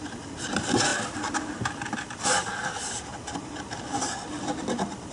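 Small paper scissors cutting a stamped image out of paper by hand: faint, irregular snips with paper rustling and scraping.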